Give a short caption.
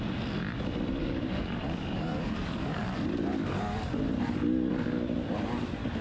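Dirt bike engine racing along an off-road trail, heard from the rider's own bike, its revs rising and falling again and again as the rider throttles and shifts.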